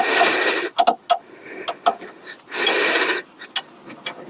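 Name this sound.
ratchet spanner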